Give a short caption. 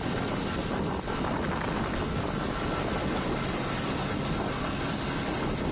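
Strong wind rushing and buffeting over the microphone of a moving motorcycle, with the motorcycle's engine running steadily underneath.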